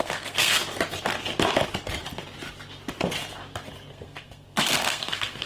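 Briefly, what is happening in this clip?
Cardboard food box being handled and opened and a plastic bag pulled out of it: crinkling, rustling and small crackles.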